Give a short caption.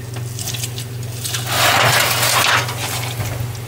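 Plastic meat claws tearing into a tender smoked pork butt in a foil pan.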